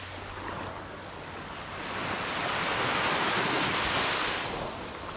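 Small surf waves breaking and washing up onto a sandy beach, the rush of water swelling to its loudest about three to four seconds in, then easing.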